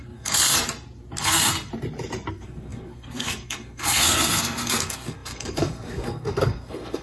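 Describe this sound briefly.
Hand-cranked wire bingo cage turning, the plastic balls inside tumbling and rattling against the wire.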